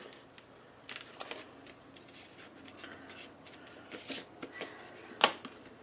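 Paper and cardstock rustling and sliding as hands press down a glued flap and move pieces on a countertop, with a few light taps and one sharp tap near the end.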